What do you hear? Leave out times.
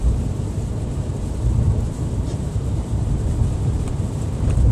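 Steady low rumble of a car's engine and tyres heard inside the cabin while driving on a snow-covered road, with a few short knocks scattered through it.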